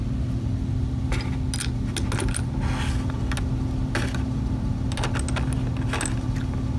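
Light clicks and clinks of tiny plastic and metal dollhouse dishes and utensils in a miniature plastic dish rack, handled with metal tweezers: a dozen or so short, separate taps, bunched from about a second and a half to six and a half seconds in.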